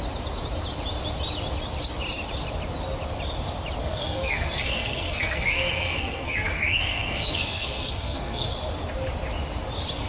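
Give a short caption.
Forest ambience of many birds chirping and trilling together in a dense, overlapping chorus, over a steady low rumble.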